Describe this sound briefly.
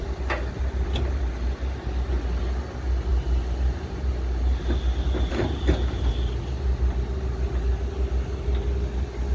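Diesel engines of two crawler excavators, a Volvo and a CAT, running steadily under load as they dig soil, with a low rumble throughout.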